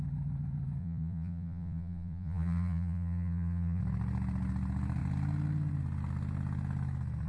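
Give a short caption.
Fuel-injected 5.7-litre V8 of an offroad crawler on big mud tyres, working under load through deep mud, the revs rising and falling.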